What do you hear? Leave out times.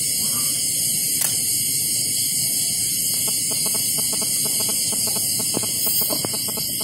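Steady high-pitched chirring of night insects.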